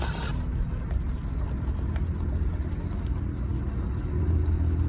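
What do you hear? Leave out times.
Electric drive motor and gearbox of a Cross-RC UC6 6x6 RC model truck running with a steady low drone.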